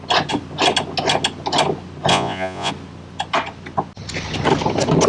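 Hand ratchet wrench clicking in short, irregular runs as bolts are run in, with small knocks of tools and metal parts; the clicking gets busier about four seconds in.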